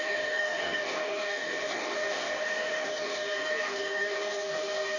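Manx Electric Railway tram car rolling slowly past at close range, its wheels squealing against the rails on curved track: a loud, steady squeal of several held tones over the rumble of the car.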